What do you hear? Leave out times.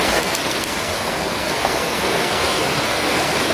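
Steady rushing splash of several swimmers racing freestyle in a pool, their arm strokes and kicks churning the water.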